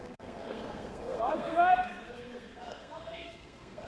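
A curler's shout on the ice, a short cry that rises in pitch and peaks about two seconds in, followed by a fainter call near the end.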